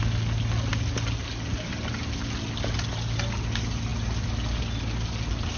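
Steady trickling of running water over a low, steady hum.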